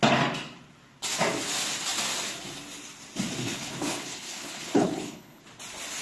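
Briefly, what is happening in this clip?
Thin plastic grocery bags rustling and crinkling as vegetables are handled, in long noisy stretches.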